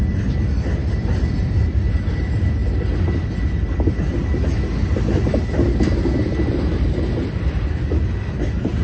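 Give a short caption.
Freight train cars rolling past: a steady low rumble of steel wheels on rail with scattered clicks.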